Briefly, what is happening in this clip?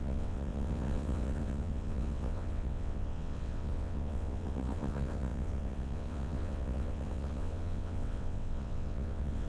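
Freight train of intermodal container cars rolling past: a steady, unbroken rumble of steel wheels on the rails.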